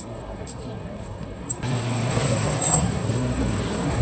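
A motor vehicle's engine running close by, over steady outdoor noise; it gets louder about halfway through and stays steady.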